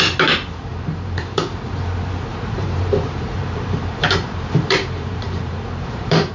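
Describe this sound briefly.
Steel tire levers knocking and clinking against a motorcycle's cast-alloy rear rim as the tire bead is pried over the rim edge: irregular sharp metallic clanks, some ringing briefly, over a steady low hum.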